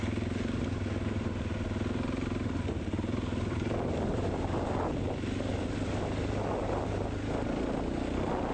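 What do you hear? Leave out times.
Single-cylinder four-stroke dirt bike engine running close to the microphone, its note rising and falling as the rider works the throttle and gears over a muddy trail.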